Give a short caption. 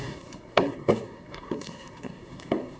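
A person eating rice by hand close to the microphone: fingers scraping across a plate and chewing, heard as scattered small clicks and smacks.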